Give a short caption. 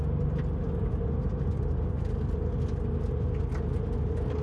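Inside the cabin of a 2002 Porsche 911 (996.2) Cabriolet with Tiptronic automatic, driving at a steady speed: its 3.6-litre flat-six engine running at an even pitch under steady road and tyre noise.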